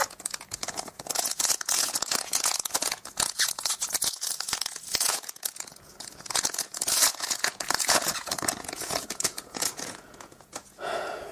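A trading-card booster pack's shiny foil wrapper being torn open and crinkled by hand, a long run of dense crackling that eases off near the end.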